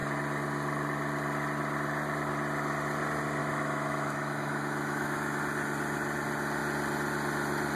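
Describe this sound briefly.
Ford LGT-14D garden tractor's diesel engine running steadily.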